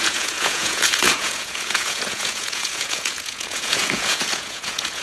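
Crumpled packing paper crinkling and rustling in a cardboard box as hands dig through it for items, with one sharp click about a second in.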